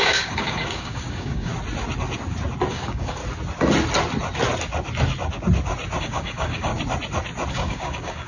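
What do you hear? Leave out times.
Fine-tip pigment liner pen scratching on paper in rapid, evenly repeated short hatching strokes.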